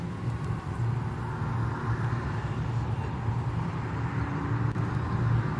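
Loud, steady outdoor background noise, a strong low rumble with a hiss above it, cutting in suddenly just as the sound begins.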